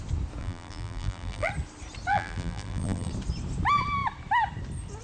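Portuguese sheepdog barking in short, high yaps, about five of them starting about a second in, one drawn out a little longer, over a low rumble.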